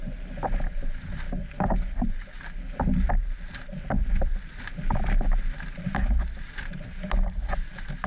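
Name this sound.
water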